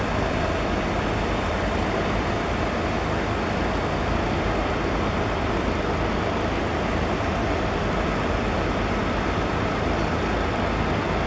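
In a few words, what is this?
diesel locomotive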